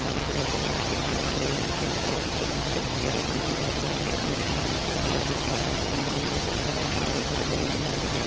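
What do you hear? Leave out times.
Small stream cascading over mossy boulders into a pool: a steady, even rush of falling and running water.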